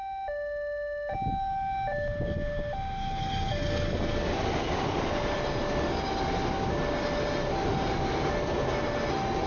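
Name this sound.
crossing alarm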